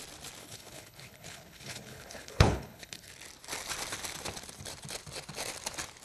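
Balled-up wax paper rubbed up and down a Triton plunge router's steel plunge tubes, crinkling and scratching, laying a film of wax on them so the plunge slides smoothly. One sharp knock about two and a half seconds in, and the rubbing gets busier a second later.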